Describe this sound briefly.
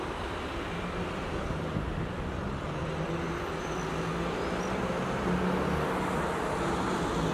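City road traffic: cars passing steadily.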